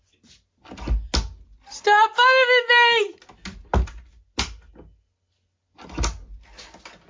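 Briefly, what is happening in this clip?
A series of short dull thumps and knocks, several in quick pairs, around a door in a small room.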